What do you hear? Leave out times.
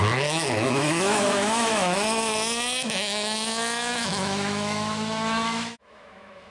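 Hyundai i20 WRC hybrid rally car's turbocharged four-cylinder engine driven hard, revs climbing and dropping sharply through quick gear changes over several passes.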